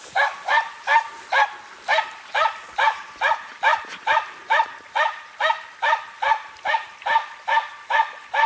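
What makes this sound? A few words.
dog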